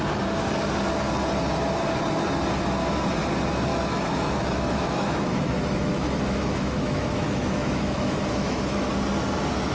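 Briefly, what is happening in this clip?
Automatic pillow production line machinery running.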